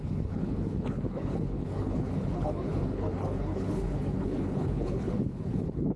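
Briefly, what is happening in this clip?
Wind buffeting the microphone over the steady wash of choppy water against a stone quay, with people talking nearby.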